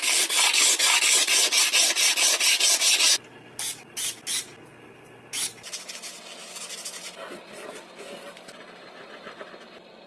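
Knife-handle pieces rubbed back and forth on a sheet of sandpaper laid flat on the bench, in quick, even strokes, to flatten their faces for gluing. The sanding stops about three and a half seconds in, and a few single strokes follow before only faint handling noise remains.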